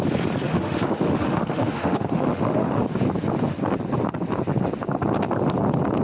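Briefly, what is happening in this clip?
Engine and road noise inside a moving passenger vehicle.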